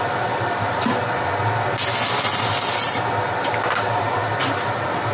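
Stick welding on steel rod: a few sharp clicks as the electrode is struck, then a short hissing crackle of the arc lasting about a second, midway. Further light metal clicks follow, over a steady low hum.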